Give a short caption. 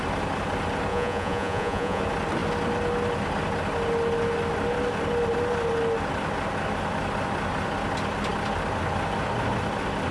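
Heavy diesel engines of mobile cranes and a lowboy tractor-trailer running steadily.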